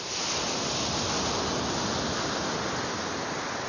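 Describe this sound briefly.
Ocean surf breaking on a sandy shore.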